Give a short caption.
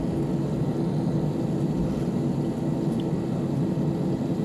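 Cabin noise of an Airbus A319 taxiing with its engines at idle: a steady drone with a constant hum and no change in level.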